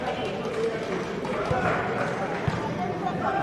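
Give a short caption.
Indoor basketball court ambience: a background murmur of voices in the hall, with a few short thuds of a ball bouncing on the hardwood floor.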